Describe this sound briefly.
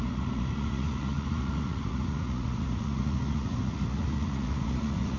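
New Holland CR combine running steadily while harvesting soybeans.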